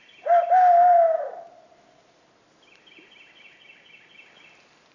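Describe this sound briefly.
Hooting in the manner of a barred owl, used as a locator call to make a gobbler answer. There are two loud phrases.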